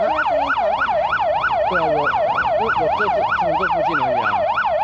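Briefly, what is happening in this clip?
Emergency-vehicle siren sounding continuously in a fast yelp.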